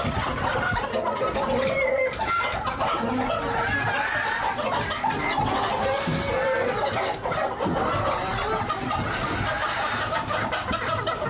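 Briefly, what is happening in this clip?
A flock of chickens clucking and calling without pause, many birds overlapping, stirred up by a feed of live beetles. Scattered light clicks and knocks run through it.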